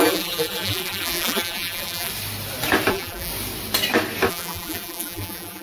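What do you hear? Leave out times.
Hot water poured into a pan of fried spice paste and potatoes, sizzling, while a metal spatula stirs the curry.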